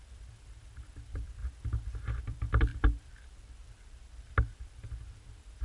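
Camera handling noise: low rumbling and a cluster of thumps and knocks as the camera is moved along a wooden floor, then a single sharp knock near the middle and a softer one later.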